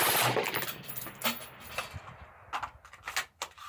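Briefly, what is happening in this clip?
Suppressed full-auto burst from a Lage MAX-11/15 AR-type rifle with a Tactical Innovations TAC16 suppressor, firing 5.56 mm at about 900 rounds a minute.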